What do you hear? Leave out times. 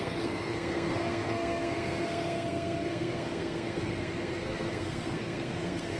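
Cloos GLC 503 CAPO MIG welding set switched on and running idle.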